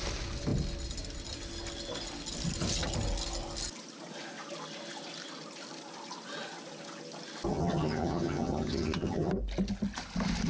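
Water sloshing and gurgling beside a boat as a catfish goes into a mesh holding bag hung in the water, with a few knocks. Partway through the sound drops to a quieter hiss, and a low rumble returns near the end.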